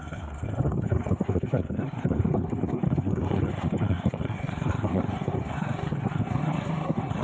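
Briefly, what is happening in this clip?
Motorcycle engine running steadily while the bike is ridden, heard from the pillion seat with the rush of wind over the microphone.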